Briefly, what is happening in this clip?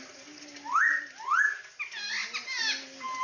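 Caged laughingthrush (poksay hongkong) singing loudly.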